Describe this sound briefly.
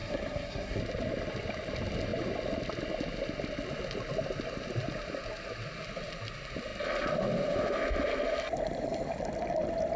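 Muffled underwater sound heard through a dive camera's housing.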